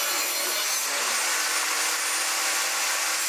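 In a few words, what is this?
table saw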